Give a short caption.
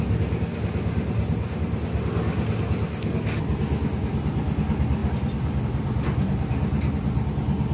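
Engine-driven drum concrete mixer running steadily while its tilted drum discharges wet concrete.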